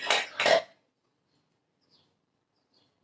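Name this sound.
breathing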